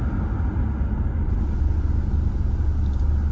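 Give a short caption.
Car driving along a road: a steady low rumble of engine and tyre noise, with a few faint clicks.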